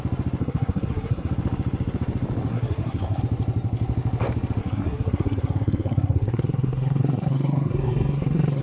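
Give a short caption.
Motorcycle engine running steadily under way.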